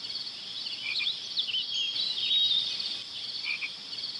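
Night chorus of crickets and frogs: a high, pulsing cricket trill repeating steadily, with scattered chirping calls over it between about one and three seconds in.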